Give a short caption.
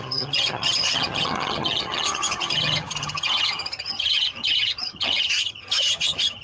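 A flock of budgerigars chirping and chattering all at once, a dense, unbroken stream of short, high calls.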